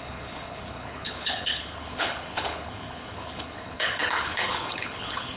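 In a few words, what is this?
spatula and pot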